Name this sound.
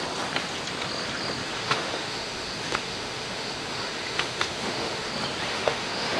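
insect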